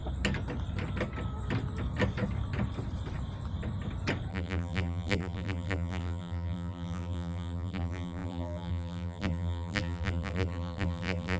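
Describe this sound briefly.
Backyard chicken-run ambience: crickets chirring steadily over a low traffic rumble, with bursts of rapid sharp clicks and taps.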